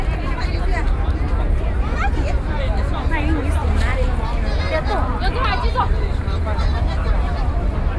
the Bund, Shanghai - Tourist places
Traffic Sound, Many tourists, Traveling by boat on the river, And from the sound of people talking, Binaural recording, Zoom H6+ Soundman OKM II